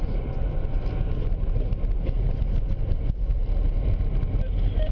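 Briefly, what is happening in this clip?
Car driving on a snow-covered road, heard from inside the cabin.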